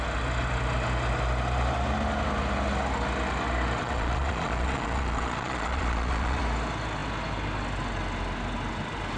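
Claas Xerion 3800 tractor's engine running steadily, with a short rise in pitch about two seconds in, while it pushes maize silage.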